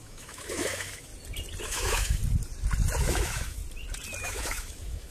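Hands splashing and sloshing in a shallow muddy puddle while scooping out small stranded fish: several short splashes about a second apart.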